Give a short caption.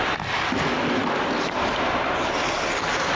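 Ice hockey play: skates scraping the ice and sticks and puck clacking in sharp knocks.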